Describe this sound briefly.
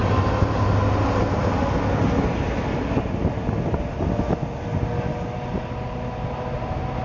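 Coal train hopper cars rolling past, steel wheels running on the rails in a steady rumble with ringing tones.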